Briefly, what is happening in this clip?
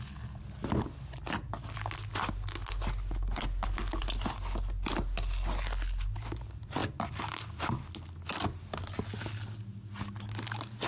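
Red slime mixed with tiny polymer-clay fruit slices being kneaded, folded and squeezed by hand. It crackles and pops with many irregular sharp clicks over a soft squelching, and grows louder as the handling picks up.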